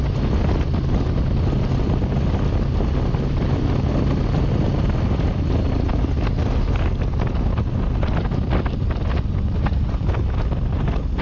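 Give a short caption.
A motor vehicle's engine running steadily at a constant pitch.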